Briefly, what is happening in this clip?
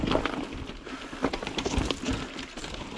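Mountain bike rolling down a rocky, dusty trail: tyres crunching over dirt and loose stones, with a constant clatter of sharp knocks and rattles as the bike bounces over rocks.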